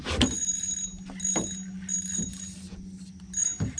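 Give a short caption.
Spinning reel's drag buzzing in several short spurts as a hooked redfish pulls line, with a few knocks mixed in.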